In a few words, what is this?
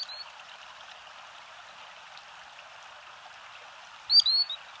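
bird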